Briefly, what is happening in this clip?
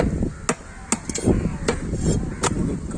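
A heavy knife chopping a whole fish on a wooden stump block: five sharp, irregularly spaced chops.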